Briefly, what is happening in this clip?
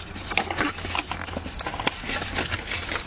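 Cardboard product box being handled and opened with gloved hands: a quick, irregular run of small taps, knocks and scrapes from the box and its inner tray, over a steady low hum.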